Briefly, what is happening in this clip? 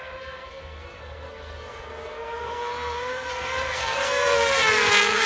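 Racing motorcycles at high revs, passing one after another, the engine pitch rising and falling as they go by.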